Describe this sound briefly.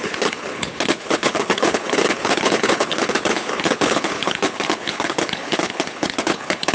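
Fireworks finale barrage: aerial shells bursting in dense, rapid succession with continuous crackling and booms.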